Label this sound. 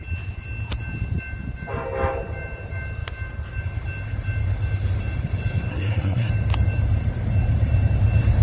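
passenger train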